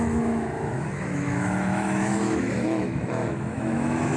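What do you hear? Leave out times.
Car engines accelerating hard as vehicles pull out past the crowd, the pitch climbing and falling back several times as they rev.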